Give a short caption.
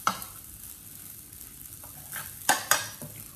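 Rice frying in a pan on a portable gas stove, sizzling steadily.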